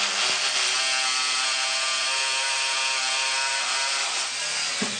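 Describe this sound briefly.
Handheld electric drill running in several long bursts with short pauses, its motor pitch rising and falling as the trigger is worked.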